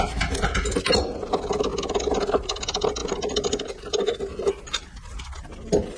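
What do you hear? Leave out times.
Irregular metallic knocks, clicks and scrapes of hand tools on the steel frame of a lowbed trailer as its bolted connections are loosened.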